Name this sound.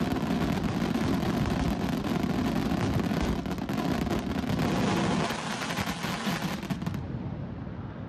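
fireworks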